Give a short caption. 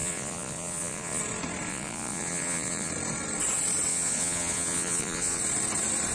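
Compressed-air spray gun hissing as it sprays paint onto a wooden panel over a steady low hum.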